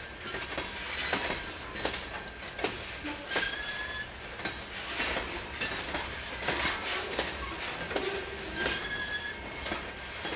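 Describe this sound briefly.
Freight train cars rolling past at steady speed, wheels clicking over rail joints over a constant low rumble.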